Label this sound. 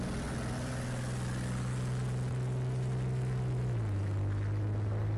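tank engine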